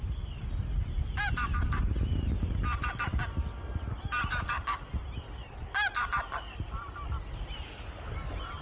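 Greylag goose calls: bursts of quick nasal honks, a cluster every second or two, growing fainter and sparser in the last few seconds, over a low rumble.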